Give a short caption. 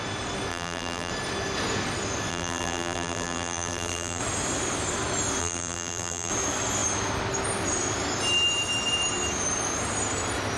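E3-series Shinkansen trainset leading a coupled E5 arriving at a station platform and slowing to a stop.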